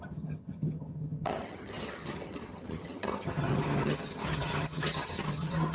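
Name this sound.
dog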